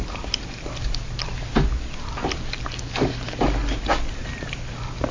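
Newborn Labradoodle puppies suckling at their mother: scattered soft, wet clicks and smacks, irregular, with a few faint squeaks.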